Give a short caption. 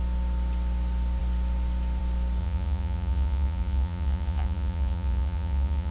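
Steady low electrical hum with faint, irregularly spaced clicks of a computer mouse, about a dozen over the stretch.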